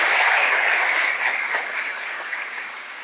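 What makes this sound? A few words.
applause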